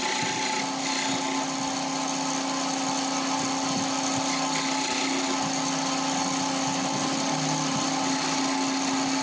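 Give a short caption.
Wood lathe running with a steady motor hum while a hand-held turning tool cuts the spinning wood.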